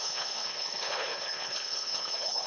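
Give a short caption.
Steady high hiss with two thin high whines held throughout, and a few faint soft clicks scattered through it.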